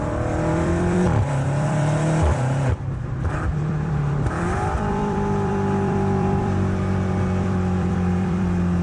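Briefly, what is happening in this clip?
Exhaust of a BMW M5 (F90) 4.4-litre twin-turbo V8, heard at the tailpipes.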